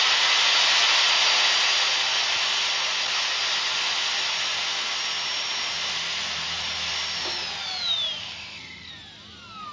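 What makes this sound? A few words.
electric drill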